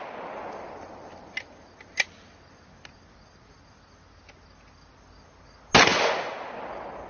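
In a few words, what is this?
pistol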